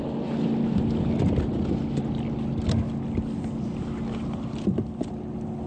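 A steady low motor hum with a few sharp knocks.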